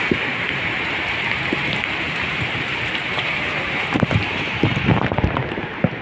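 Heavy typhoon rain falling in a steady hiss, with scattered drops ticking close by and a run of louder, irregular taps about three and a half seconds in.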